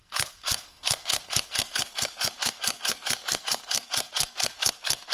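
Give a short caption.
Airsoft M4-style rifle firing.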